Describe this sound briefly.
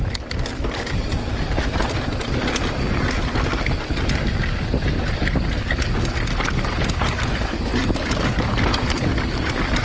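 Wind buffeting the microphone while riding a Giant Trance 27.5 mountain bike fast down a dirt trail, with the tyres rolling over the ground and the bike clattering over bumps.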